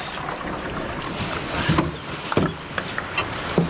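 Ice and fish being handled in a fish cooler: a few sharp knocks and clatters in the second half, over a steady rushing background of wind on the microphone.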